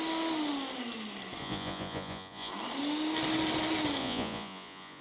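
Personal bullet-style blender run in pulses, its motor spinning up, holding and winding down twice.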